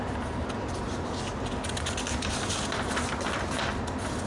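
Glossy paper rustling and crackling as a folded printed leaflet is picked up and opened by hand, with a run of sharper crackles about three to four seconds in.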